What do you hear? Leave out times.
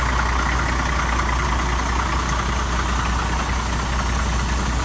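MAN TGM 18.250 truck's six-cylinder diesel engine idling steadily, with a deep even hum.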